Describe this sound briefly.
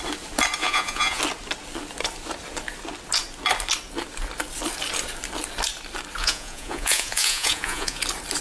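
Cooked lobster shell being cracked and pulled apart by hand, making an irregular run of sharp crackles and snaps as the meat is torn out, with close-up chewing.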